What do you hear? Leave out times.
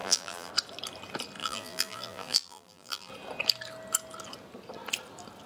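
Close-up eating sounds: a person biting and chewing small ice sweets off sticks, with many sharp crackles and wet mouth clicks.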